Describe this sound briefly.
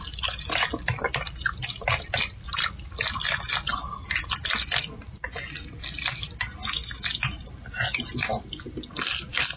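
Close-miked wet chewing and mouth smacking of a person eating jajangmyeon (black bean sauce noodles), a stream of irregular sticky clicks and smacks.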